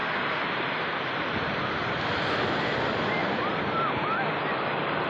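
Steady rush of ocean surf on a sandy beach, with a few faint high cries about three to four seconds in.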